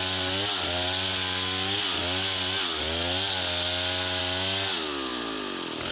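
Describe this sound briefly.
Large Stihl chainsaw ripping a coconut palm log lengthwise into planks, its engine at full throttle under load.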